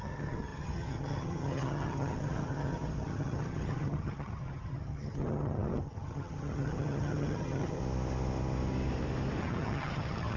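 Honda Dylan scooter engine, said to have a 150 cc kit and an aftermarket variator, revving hard as the scooter accelerates and then holding high revs. About halfway in the revs drop briefly with a rush of noise, then climb again and hold until they ease off near the end.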